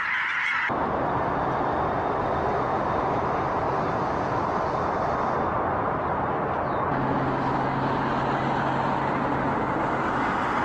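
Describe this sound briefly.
A large flock of geese honking, many calls overlapping in a dense, continuous chorus.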